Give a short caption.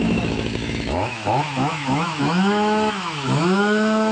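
STIHL MS250 two-stroke chainsaw running just after starting, with the choke taken off. It idles.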